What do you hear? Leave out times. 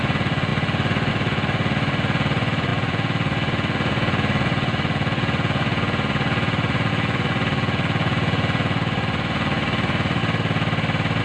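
A small engine aboard an outrigger fishing boat running steadily at an even speed, its pitch and level unchanging.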